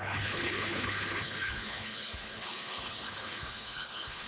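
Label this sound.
table saw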